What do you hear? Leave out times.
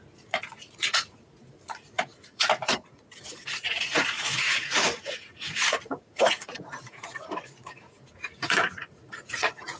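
A handheld paper circle punch being worked along a sheet of patterned cardstock, giving sharp clicks and clacks between paper rustling.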